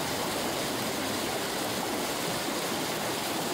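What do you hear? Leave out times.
Mountain stream rushing over rocks, a steady even rush of water.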